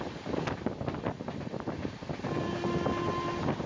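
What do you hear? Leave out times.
An express train running at high speed, heard from an open coach doorway: a steady rushing roar crossed by the clickety-clack of wheels over rail joints.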